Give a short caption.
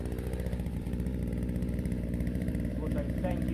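Partner 351 two-stroke chainsaw idling.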